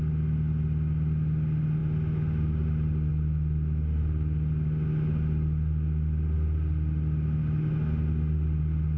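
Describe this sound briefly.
Piper PA-30 Twin Comanche's two four-cylinder Lycoming piston engines and propellers droning steadily in flight, heard inside the cabin. The deepest tone wavers briefly a few times.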